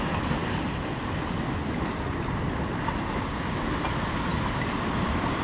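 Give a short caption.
Sea waves washing against a rocky shore, with wind buffeting the microphone: a steady rushing noise.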